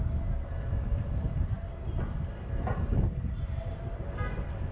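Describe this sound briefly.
Wind buffeting the microphone of a roof-mounted camera on a moving car, over the steady noise of city street traffic.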